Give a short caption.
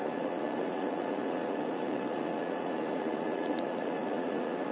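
Embraer 145 in flight, heard from inside the cabin: the steady drone of its rear-mounted Rolls-Royce AE3007 turbofans and rushing air, with several constant whining tones on top.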